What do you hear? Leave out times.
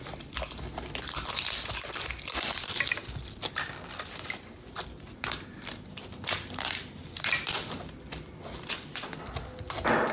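Plastic packaging of an LOL Surprise ball crinkling and tearing as it is peeled open by hand, in scattered crackles.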